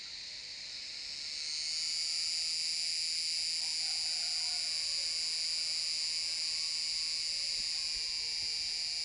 Ulupınar Mahallesi, Unnamed Road, Kemer/Antalya, Turkey - Cicada
A cicada singing with a beginning and an end, daytime
July 2017